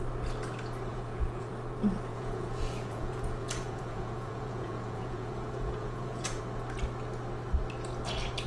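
Bath water splashing and dripping as a wet washcloth is squeezed and rubbed over a baby's head in a bathtub, with scattered small splashes over a steady low hum.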